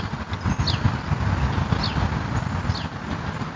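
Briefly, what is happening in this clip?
Small birds calling.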